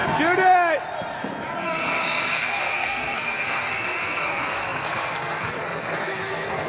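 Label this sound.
buzzer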